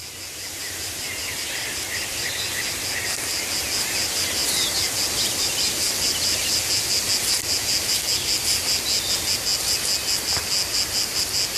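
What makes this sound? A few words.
insect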